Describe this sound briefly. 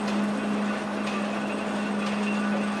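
An 1890s steam-powered sawmill's machinery running with a steady hum.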